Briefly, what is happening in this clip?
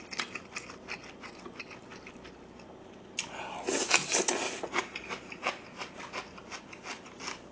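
A wooden spoon clicking and scraping against a ceramic plate of rice, with chewing in between.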